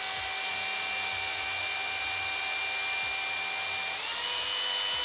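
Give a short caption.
Electric drill fitted with a small sanding disc, sanding a wooden lure blank.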